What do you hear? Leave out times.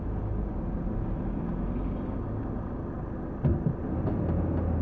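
Car cabin noise picked up by a dashcam microphone.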